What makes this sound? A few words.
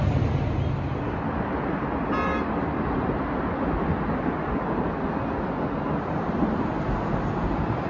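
traffic noise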